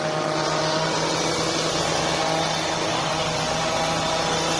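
A small engine running steadily at a constant speed, with a continuous hum and a hissing noise, as from olive-harvesting machinery working in the grove.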